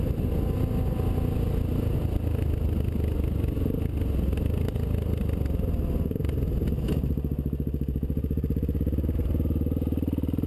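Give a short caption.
Honda XR600's single-cylinder four-stroke engine running as the motorcycle is ridden.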